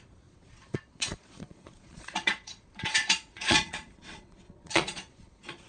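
Small metal parts clinking and rattling: a string of sharp clinks, some ringing briefly, loudest a little past the middle and again about four and a half seconds in.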